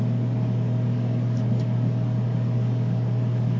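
Steady low hum with an even hiss, the background noise under the narration's recording, with two faint ticks about one and a half seconds in.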